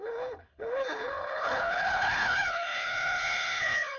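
A man screaming: a couple of short cries, then from about a second in one long, loud, held scream.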